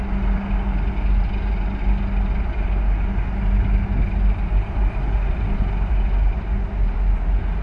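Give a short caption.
Steady low drone of ship diesel engines, with a constant hum and a heavy, uneven low rumble, as a harbour tug works against the hull of a large container ship entering port.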